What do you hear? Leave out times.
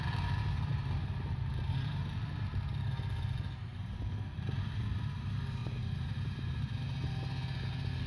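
Snowmobile engines running.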